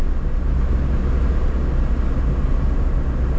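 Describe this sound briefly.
Steady low rumble of tyre, road and engine noise heard inside a Suzuki Alto's cabin as it cruises along a highway.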